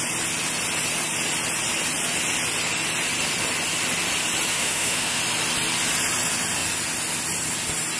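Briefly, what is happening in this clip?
Sun Joe SPX3000 electric pressure washer spraying a steady high-pressure jet of water through its 15-degree nozzle onto concrete, with a faint steady motor hum underneath.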